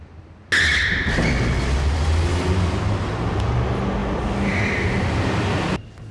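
City traffic noise: a steady rumble of engines under a wash of road noise, starting abruptly about half a second in and cutting off sharply at the end.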